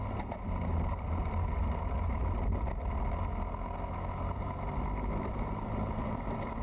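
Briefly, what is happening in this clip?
Racing kart engine running hard at speed, its pitch rising and falling continuously, with heavy low rumble from wind and vibration on the onboard microphone.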